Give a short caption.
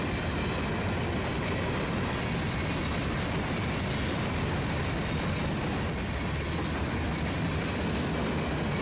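Train rolling past, a loud, steady rumble and clatter of railcar wheels on the rails.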